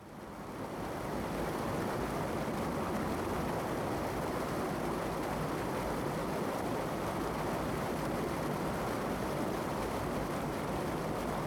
吉安溪, Ji'an Township - Streams
Streams of sound, Hot weather
Zoom H2n MS+XY
Hualien County, Taiwan, 28 August 2014